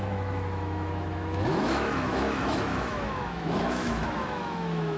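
Mercedes-Benz CL500's V8 engine running just after starting, idling and revved twice, about two seconds apart.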